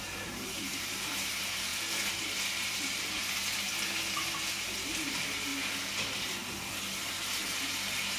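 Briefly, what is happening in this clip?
Peppers, red onions and garlic sizzling steadily in olive oil in a frying pan, with a few clinks and knocks of a spoon against pan and blender jar as the vegetables are ladled into the blender.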